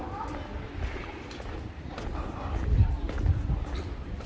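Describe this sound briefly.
Footsteps at a walking pace on a hard surface, with faint voices of other people talking in the background and a steady low outdoor rumble.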